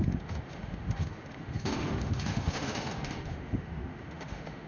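Plastic bag rustling as it is worked open, with small metal solar-panel mounting brackets and parts clicking and clattering, most densely about one and a half seconds in as they are tipped out onto the corrugated metal roof.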